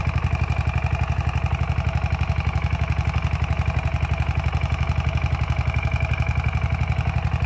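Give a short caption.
Rotary tiller's engine running steadily as the tiller churns plant residue into the soil.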